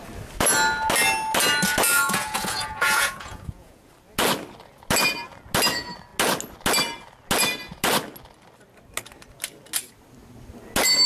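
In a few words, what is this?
pistol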